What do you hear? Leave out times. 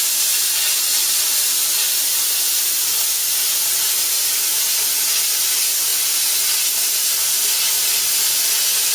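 Plasma cutter torch cutting steel plate.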